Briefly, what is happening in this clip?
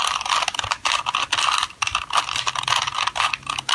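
Plastic 2x2x2 Rubik's Cube being twisted by hand through a solving algorithm.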